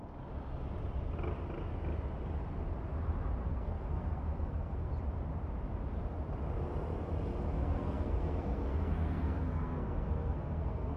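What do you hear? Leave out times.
Car driving on city streets in traffic.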